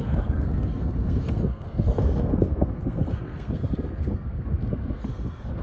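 Strong wind buffeting the camera's microphone: a loud, gusty, irregular rumble.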